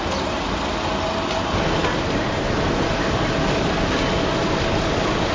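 Steady street traffic noise: a dense, even rumble of vehicles with a faint steady hum running through it.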